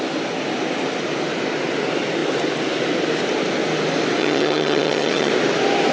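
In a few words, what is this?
ambient noise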